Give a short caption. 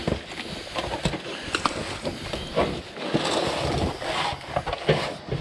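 A run of irregular knocks, bumps and rustles from equipment being handled and carried.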